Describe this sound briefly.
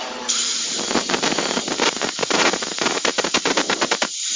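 Handheld angle grinder with a thin abrasive cut-off disc grinding through steel clamped in a vise, a loud, steady, noisy grind.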